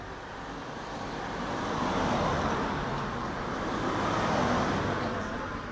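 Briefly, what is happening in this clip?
Road traffic passing close by.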